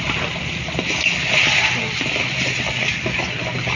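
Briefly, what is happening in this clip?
Spices, green chillies, turmeric and salt sizzling in hot oil in a wok as they are stirred with a flat metal spatula.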